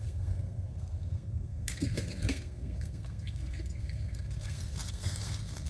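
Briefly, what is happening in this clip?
Water splashing and dripping.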